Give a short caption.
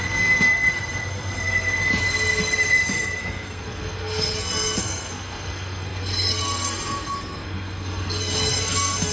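Wheels of blue passenger coaches rolling slowly through curved station track, squealing against the rails in long high squeals that come and go, with occasional clicks over the rail joints and a steady low hum underneath.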